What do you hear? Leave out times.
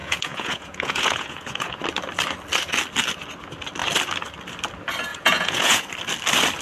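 Brown kraft-paper mailer bag being torn open and crumpled by hand: continuous crinkling and rustling with dense crackles.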